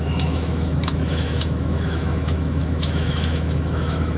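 Coil of white plastic guitar binding being unrolled and handled, giving a few scattered light clicks and ticks over a steady low hum.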